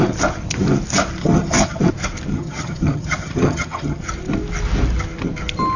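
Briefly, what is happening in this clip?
Chef's knife chopping fresh parsley and dill on an end-grain wooden cutting board.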